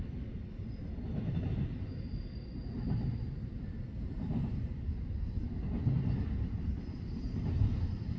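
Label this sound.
freight train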